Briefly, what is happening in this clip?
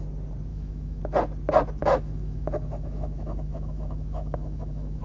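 Fountain pen nib scratching across paper in short strokes.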